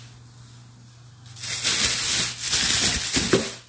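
Plastic grocery bag rustling and crinkling as items are pulled out of it, starting about one and a half seconds in after a short quiet stretch.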